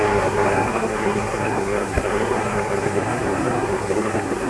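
Steady hiss and hum of an old film soundtrack, with a single click about two seconds in.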